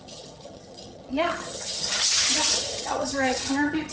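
Steel tape measure blade retracting into its case: a loud, hissing rush lasting about a second and a half, starting about one and a half seconds in.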